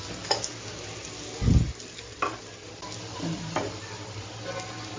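Dosa batter sizzling in ghee on a hot griddle, a steady frying hiss, with a few sharp clicks and one louder dull thump a little under two seconds in.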